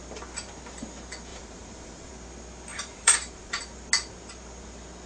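Tableware clicking and clinking: a few faint clicks, then a cluster of sharper clinks a little past halfway, the two loudest about a second apart.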